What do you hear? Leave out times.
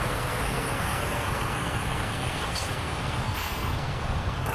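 Heavy diesel trucks running in steady freeway traffic, a continuous low engine rumble under road noise.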